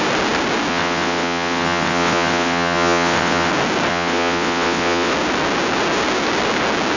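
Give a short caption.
Steady rush of wind and road noise on an onboard camera of a Cagiva Elefant motorcycle riding at speed over a gravel track.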